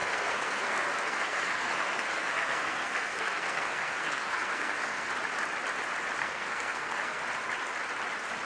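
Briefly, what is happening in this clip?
Concert-hall audience applauding.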